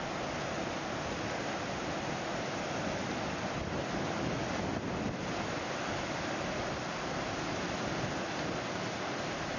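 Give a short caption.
Whitewater rapids on the Thompson River rushing in a steady, unbroken roar of churning water.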